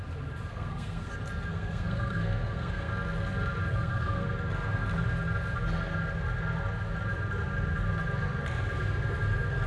Inside the documenta hall during the documenta 13.
The sound of a video installation by Nalini Malani.
soundmap d - social ambiences, art places and topographic field recordings
Kassel, Germany, 13 September, ~16:00